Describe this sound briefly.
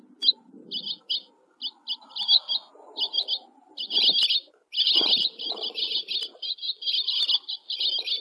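Young house finches at the nest chirping in rapid runs of short, high notes that keep going with only brief gaps. Lower muffled sounds come and go underneath.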